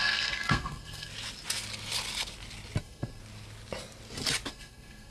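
A small electric mini blower winding down with a falling whine as it is switched off, then a sharp knock about half a second in and a few faint clicks and taps of handling.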